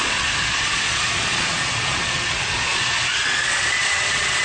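Small electric motors of radio-controlled toy cars whining as they drive; about three seconds in a louder whine with a steady high tone comes in as the RC monster truck drives close.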